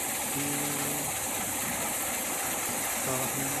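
Motorised rice thresher running steadily, its spinning drum stripping grain from bundles of rice stalks held against it, a continuous engine-and-machine noise with a steady hiss.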